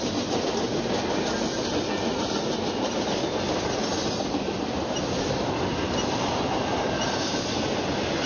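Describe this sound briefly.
Double-stack intermodal freight train's container-laden well cars rolling steadily past, with the repeated clickety-clack of wheels over rail joints.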